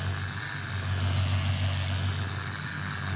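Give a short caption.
Electric hand polisher running with a diamond pad on wet stone.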